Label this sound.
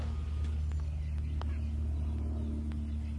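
golf putt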